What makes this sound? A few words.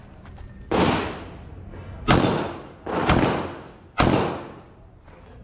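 pistol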